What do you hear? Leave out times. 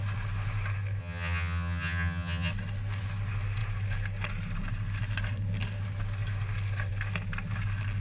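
A spade scraping and cutting into soil in short bursts.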